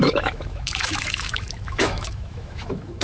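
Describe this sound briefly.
Boat at sea.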